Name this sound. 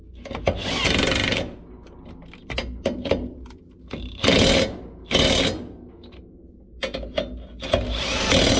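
impact wrench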